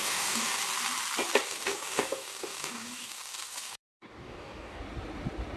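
Hot tempering oil with mustard seeds and curry leaves sizzling on top of a fish curry in a clay pot, with a few sharp pops, slowly dying down. It cuts off suddenly about three and a half seconds in, leaving a quieter steady background rush.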